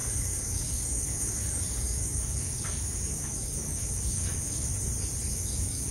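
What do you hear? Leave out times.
Steady high-pitched insect chorus.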